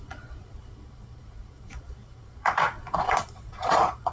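Thick wood-cased Stabilo crayon pencils clacking against each other and the table as a hand sorts through them and picks one out: a few sharp clicks and a short rattle, starting a little past halfway.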